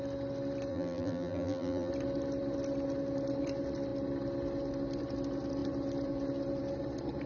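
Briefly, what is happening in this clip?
Machine spindle power-tapping a large thread into a metal block with a spiral-flute tap.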